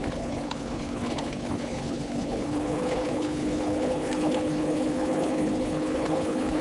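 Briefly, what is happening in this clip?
Outboard engine of a 17-foot Key West center-console boat running steadily under way in rough water.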